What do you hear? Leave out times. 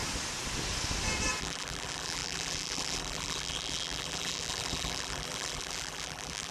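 Riding a Suzuki Gixxer 250 motorcycle through town traffic.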